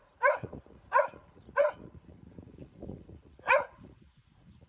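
A young dog barking: five short, sharp barks, four in quick succession about half a second apart, then a pause and one more.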